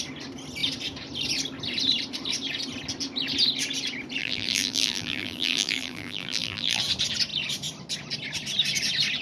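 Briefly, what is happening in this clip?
Many budgerigars chattering and chirping at once in an aviary, a dense, unbroken stream of short high chirps, over a steady low hum.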